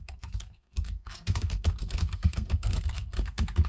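Fast typing on a computer keyboard: a dense run of keystrokes, each with a dull thud, with a short pause about a second in.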